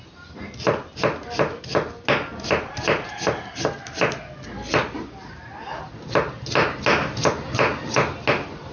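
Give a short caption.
Chef's knife chopping carrot on a thick round wooden chopping board.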